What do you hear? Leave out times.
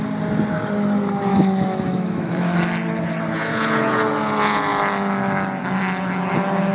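Several vintage race cars running at speed around the circuit, their engines revving up and down through the gears as they pass.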